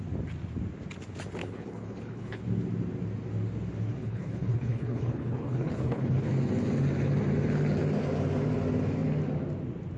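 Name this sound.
car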